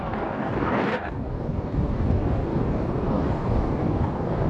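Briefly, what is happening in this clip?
Airflow rushing over an FPV plane's onboard camera microphone: a steady, loud wind noise as the plane glides with its motor drawing almost no current.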